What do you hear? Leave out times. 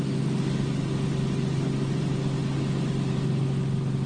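Helicopter in flight heard from inside the cabin: the steady drone of its engine and rotor, with a few constant low hum tones that do not change.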